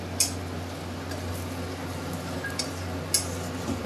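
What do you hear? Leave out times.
A metal spatula stirring and scraping a spice paste frying in oil in an aluminium kadai, with several sharp clinks of the spatula against the pan, over a steady low hum.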